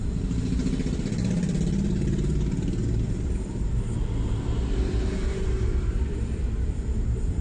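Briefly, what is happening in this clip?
Steady low rumble of a vehicle driving on a city street, with motorcycles in the traffic around it.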